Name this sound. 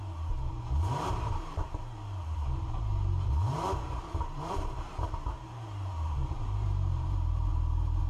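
car exhaust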